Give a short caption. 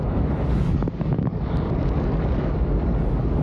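Loud, steady wind rush buffeting a skydiver's camera microphone in freefall, deep and rumbling.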